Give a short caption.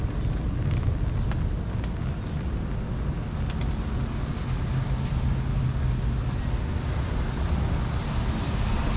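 Street traffic on a wet road, a steady rumble and hiss.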